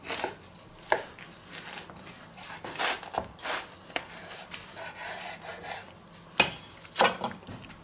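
Chef's knife sawing through a crusty cheese roll and burger filling onto a wooden cutting board: irregular crunching strokes of the crust with knocks of the blade on the board, and a couple of louder knocks near the end.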